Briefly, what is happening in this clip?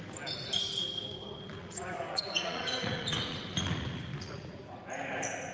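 A basketball bouncing and sneakers squeaking on a hardwood gym floor during game play, echoing in the hall, with players' voices.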